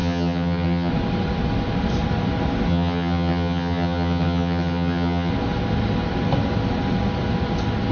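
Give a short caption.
Apollo 1100 autonomous bus driving, heard from inside the cabin: a steady low rumble with two steady tones running through it and a few light knocks and rattles.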